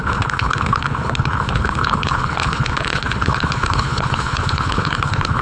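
Motorcycle engine running steadily on the move, a fast even low pulse, with scattered sharp clicks and ticks heard throughout over it.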